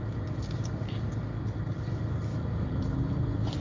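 Steady low rumble inside a car cabin with the engine running, with a few faint clicks.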